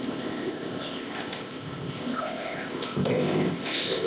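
A hushed pause in an auditorium before the band plays: faint audience murmur, with a single sharp knock a little after three seconds in.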